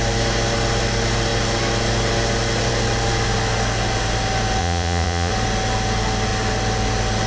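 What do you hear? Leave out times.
Steady low electrical hum with an even hiss, the background noise of the recording, with a few faint steady tones running through it.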